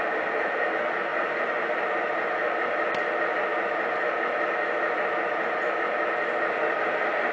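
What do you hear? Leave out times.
MTH Premier SD90/43MAC model locomotive's sound system playing a GE AC6000 diesel idling. Its V16 prime mover gives a steady rumble through the model's small speaker, with little deep bass.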